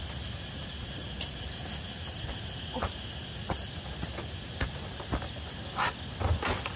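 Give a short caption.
Steady high-pitched insect drone.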